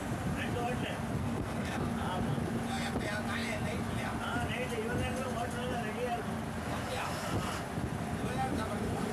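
Bus running on the road, heard from inside the passenger cabin: a steady, loud low engine and road drone with cabin rattle.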